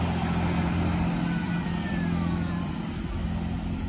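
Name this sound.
diesel train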